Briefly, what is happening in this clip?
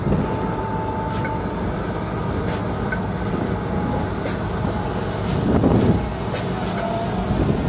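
Military armored truck towing a trailer.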